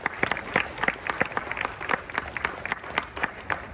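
A congregation applauding: many hands clapping steadily together.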